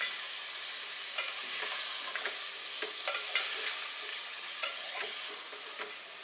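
Raw chicken pieces frying in hot oil in an aluminium pot with a steady sizzle, stirred with a wooden spatula that scrapes and taps against the pot now and then, with a sharper knock near the end.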